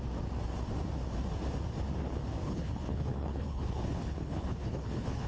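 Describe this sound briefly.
Steady rush of wind and engine noise from a Kawasaki ZZR1400 motorcycle being ridden, with no change in pace.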